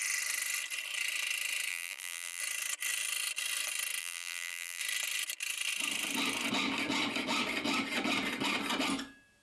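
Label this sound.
jeweler's saw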